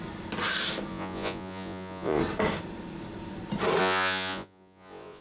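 A plastic scraper sliding across a wooden cutting board, pushing chopped salad vegetables off into a bowl: rasping scrapes about half a second in and again later, with two sharp knocks close together near the middle.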